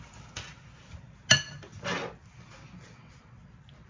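Metal spoon clinking against a glass bowl as silkworm food is scooped: a light tap, then one sharp clink with a brief ring about one and a half seconds in.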